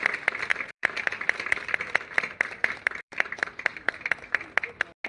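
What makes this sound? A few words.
applause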